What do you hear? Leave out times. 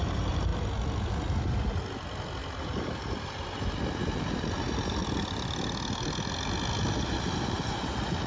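Kubota M6040SU tractor's diesel engine running steadily under load as it pulls a rotary tiller through a flooded rice paddy.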